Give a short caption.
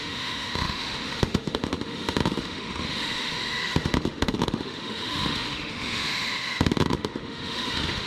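Mascletà firecrackers going off in a dense, rapid crackling barrage that starts suddenly.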